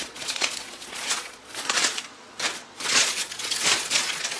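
Aluminium foil crinkling and crackling in uneven bursts as it is pulled open from around a baked loaf of bread.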